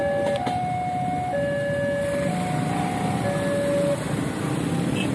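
Railway level-crossing warning alarm sounding in two alternating tones, switching about once a second, then cutting off about four seconds in as the crossing clears and the barrier rises. A low rumble of the departing train and waiting motorcycles runs underneath.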